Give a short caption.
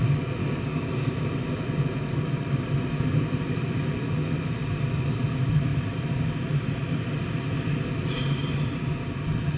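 Steady rush of airflow around the canopy of a Twin Astir glider in flight, heard from inside the cockpit.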